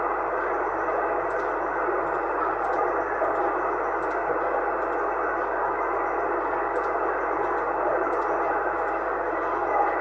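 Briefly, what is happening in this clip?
Yaesu FT-450 transceiver's speaker hissing with receiver noise on 27.625 MHz upper sideband, the hiss held to a narrow voice band.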